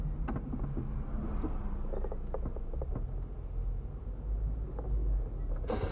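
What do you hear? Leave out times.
Low, steady rumble of a car's engine and tyres heard from inside the cabin while driving slowly in traffic. A few brief, brighter sounds cut in over it.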